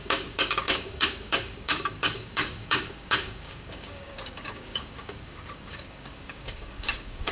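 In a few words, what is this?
hammer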